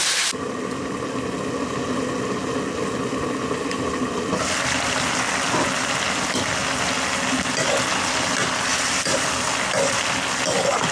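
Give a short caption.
Chopped chayote frying in a wok, sizzling as a metal ladle stirs it, with the ladle scraping and clinking against the pan.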